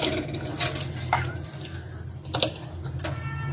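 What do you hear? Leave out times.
Soaked rice and moong dal tipped into a pressure cooker of boiling water: soft splashes, with a few light knocks and rustles from the bowl and spoon, over a steady low hum.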